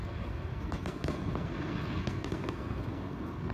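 Aerial fireworks bursting in quick succession: sharp bangs and crackles over a continuous low rumble, thickest about a second in and again a little past two seconds.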